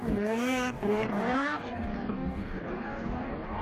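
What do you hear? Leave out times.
Racing snowmobile engines revving hard and backing off again and again as the sleds run the course.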